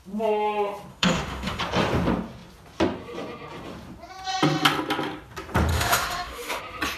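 Boer goats bleating: a quavering call early on, a second rising call about halfway through, and fainter calls after it. Several sharp knocks and clatters come between the calls.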